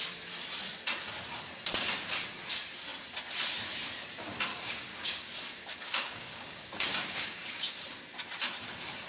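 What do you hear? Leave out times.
Automatic welded wire mesh machine running, a steady, uneven metallic clatter of sharp clicks and clanks from its wire-feed and welding mechanism as it welds the cross wires into mesh.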